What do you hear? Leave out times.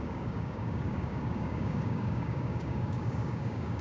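DAF XF truck cruising, heard from inside the cab: a steady low diesel-engine drone with tyre and road noise.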